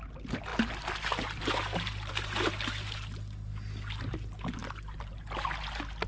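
A hooked fish thrashing and splashing at the water's surface beside the boat, a run of irregular splashes over a steady low hum.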